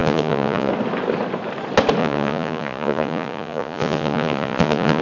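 Aerial firework shells bursting overhead: about five sharp bangs at uneven intervals over a steady background din.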